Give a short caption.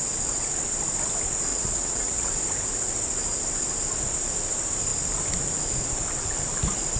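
A steady, unbroken high-pitched insect trill runs on, with a few faint bird chirps over it.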